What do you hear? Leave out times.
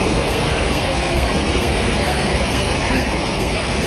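Steady, loud rush of a waterfall's falling water.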